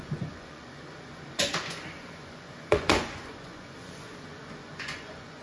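A few separate sharp clicks and knocks of hand tools being handled at the base of a toilet, the two loudest about one and a half and two and a half seconds in, with a lighter one near the end.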